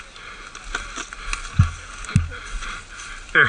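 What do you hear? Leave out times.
Dirt bike being dragged and lifted over logs and brush.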